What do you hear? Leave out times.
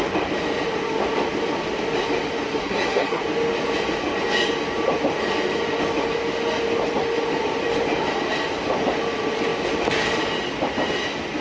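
A Fukui Railway Fukubu Line train running, heard from inside the car, with wheels clicking over the rail joints.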